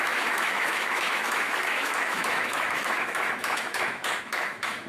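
Audience applauding. The clapping fades and thins out toward the end into a few separate claps.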